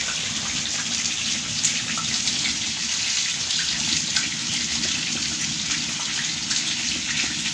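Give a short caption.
Steady patter of many small ticks over a hiss, rain-like, on the tent.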